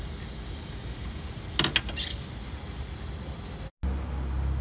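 A few sharp metallic clicks of a 17 mm wrench on the fuel-line fitting at the fuel rail, as the line is loosened, about two seconds in. Under them is a steady background hiss, and the sound cuts out briefly near the end.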